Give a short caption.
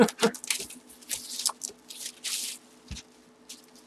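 A sealed cardboard hobby box being handled on a table: hands rubbing, sliding and turning it over in scattered short scrapes and rustles.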